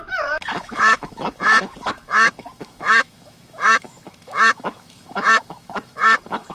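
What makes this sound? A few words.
animal calls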